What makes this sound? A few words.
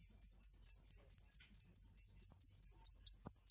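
cricket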